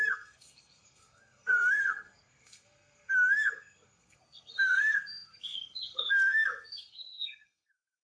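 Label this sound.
bird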